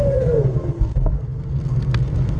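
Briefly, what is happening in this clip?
A one-wheeled electric board's hub motor whines over a steady tyre rumble on asphalt.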